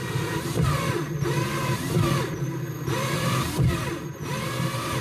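DeWalt cordless drill driving screws out of a wooden cabinet panel, its motor whining in several short runs that rise and fall in pitch, with a few sharp clicks between them.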